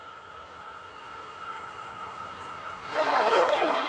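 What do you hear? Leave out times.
CC206 diesel-electric locomotive and its passenger train passing through the station without stopping.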